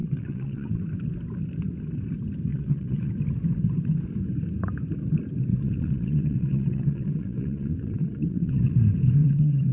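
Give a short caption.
Water rushing and gurgling heard through a submerged waterproof camera: a steady, muffled low rush with little high sound.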